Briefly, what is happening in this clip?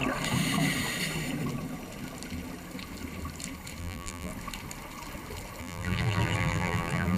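A scuba diver breathing through a regulator, heard underwater.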